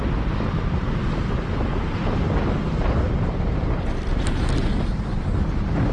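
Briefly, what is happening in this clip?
Steady wind rush over the microphone of a camera riding on a moving Yamaha Aerox motor scooter, with low road and engine rumble underneath.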